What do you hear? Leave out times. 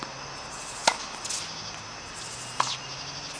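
Tennis balls being hit back and forth with rackets.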